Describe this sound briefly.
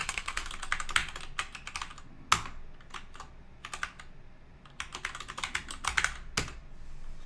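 Typing on a computer keyboard: quick runs of key clicks, with short pauses between them.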